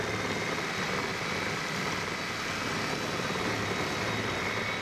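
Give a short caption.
Reciprocating saw with a Lenox diamond-grit blade cutting through a concrete block: a steady high whine over a gritty rasp. The pitch sags slightly a few times as the blade bears down in the cut.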